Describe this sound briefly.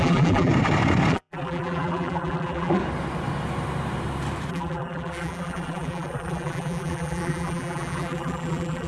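Shingle delivery truck running.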